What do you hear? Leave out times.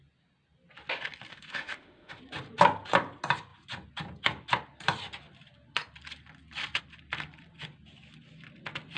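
Crunchy freezer frost crackling and crunching as it is worked in a stainless steel bowl and a glass.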